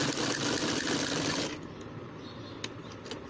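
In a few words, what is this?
sewing machine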